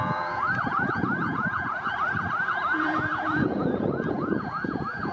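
Fire engine sirens in a fast yelp, rising and falling about four times a second, with a second siren overlapping in the latter half, over the rumble of the fire vehicles' engines.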